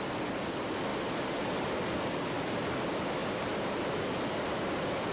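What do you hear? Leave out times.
Steady rushing of water from the Iguazu Falls.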